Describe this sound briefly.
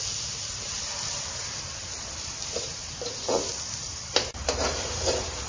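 Onion-tomato masala with spices frying in mustard oil in a kadhai over a wood fire, sizzling and hissing steadily after a little water is added. A metal spoon scrapes and knocks against the pan as it is stirred.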